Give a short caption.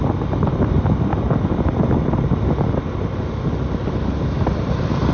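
Motorcycle riding along.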